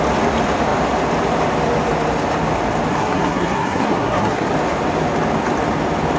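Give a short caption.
Inside the cabin of a 1972 Trabant P 601 under way: its two-stroke two-cylinder engine running steadily at cruising speed, over a constant rush of road noise.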